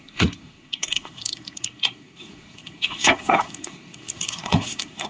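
A picture book being handled and opened, its pages rustling and crinkling, with sharp knocks about half a second in and again near five seconds.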